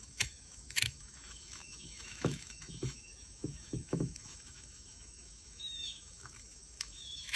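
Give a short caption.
Scissors cutting through knitted wool along a needle-felted steek.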